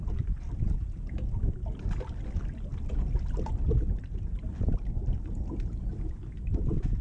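Wind buffeting the microphone of a small camera mounted on a boat: a loud, uneven low rumble that swells and dips.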